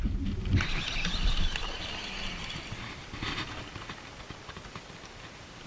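Handling noise right at the camera: rubbing and knocks as an arm brushes the lens and gear is moved about in an aluminum jon boat. There is one sharp knock about a second in, then a low rumbling rub that dies away.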